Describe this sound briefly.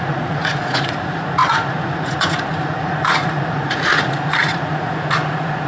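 Irregular light clicks and taps as baked butter cupcakes are lifted one by one out of their baking pan, over a steady faint hum.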